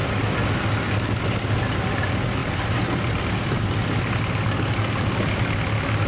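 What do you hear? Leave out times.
John Deere farm tractors' diesel engines running steadily at low speed as they pass close by.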